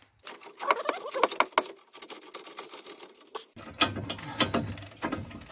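Socket ratchet wrench clicking in quick runs as it winds out the brake caliper carrier bolts, starting about half a second in.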